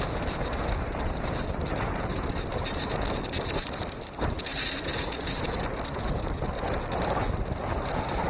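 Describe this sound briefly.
Wind rushing and buffeting over the microphone, with the rumble of tyres rolling on asphalt from a moving vehicle: a loud, steady noise with frequent gusts.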